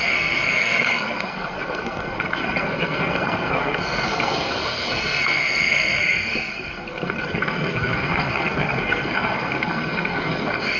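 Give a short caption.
Scuba diver breathing through a regulator, heard underwater.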